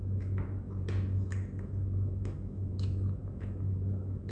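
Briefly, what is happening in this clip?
Metal spoon clicking and scraping against a plastic food container and chewing, over a steady low hum. The clicks are irregular, about seven of them.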